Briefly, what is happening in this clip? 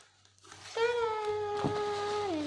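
Plastic packaging rustling and crinkling in irregular bursts as a parcel is unwrapped by hand.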